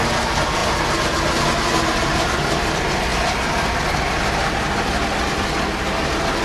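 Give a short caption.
Electric model train running on its track.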